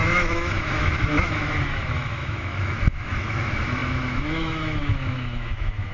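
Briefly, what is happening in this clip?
Motocross bike engine revving hard and easing off again and again as it is ridden around a dirt track, heard close up from on the bike. Its pitch climbs and drops with each burst of throttle, with a few sharp knocks along the way.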